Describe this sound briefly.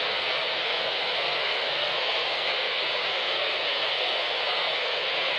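Steady radio static hiss from an aircraft-band radio receiver, with no transmission coming through.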